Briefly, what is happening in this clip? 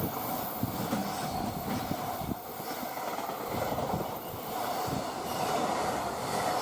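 EF210 electric locomotive hauling a container freight train past at close range.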